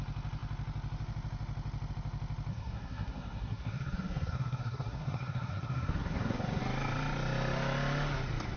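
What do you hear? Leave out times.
Kawasaki Ninja 650's parallel-twin engine idling steadily.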